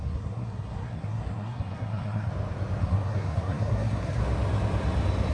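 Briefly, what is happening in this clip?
Norfolk Southern freight train rolling past: a steady low rumble of steel wheels on rail as its gondola cars go by.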